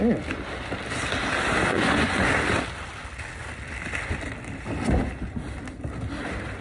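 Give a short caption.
Cardboard box being torn open by hand: scattered rips and knocks of tape and cardboard.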